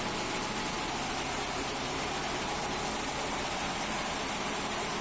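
Sandblasting a motorcycle engine: a steady, loud hiss of compressed air and abrasive, with a low steady hum underneath.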